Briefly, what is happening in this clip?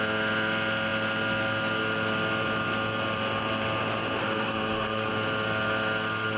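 Nanolight trike's small engine and pusher propeller running at a steady cruise throttle in flight, holding an even pitch.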